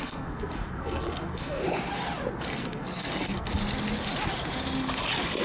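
Wind buffeting the microphone as a steady low rumble, with scattered faint rustling and handling clicks.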